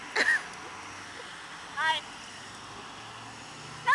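Two short vocal sounds from people close by: a quick exclamation about half a second in and a brief high-pitched utterance about two seconds in, over a faint steady outdoor background.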